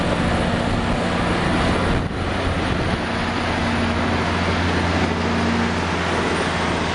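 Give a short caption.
Mount Washington Cog Railway diesel locomotive running as it pushes a coach up the rack track close by.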